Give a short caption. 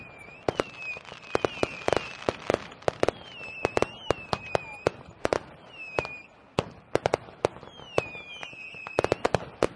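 Fireworks going off in a rapid, uneven string of sharp bangs and pops, with short high whistling chirps sounding throughout.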